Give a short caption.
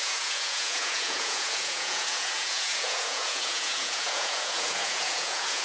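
Steady watery hiss of a Turkish bath foam wash.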